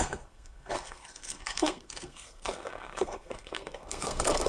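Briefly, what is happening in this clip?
Clear ice with frozen pomegranate seeds bitten and chewed close to the microphone, a run of sharp crunches. After a short break, a frozen block in a plastic container is worked loose and broken, a long stretch of dense crackling and scraping.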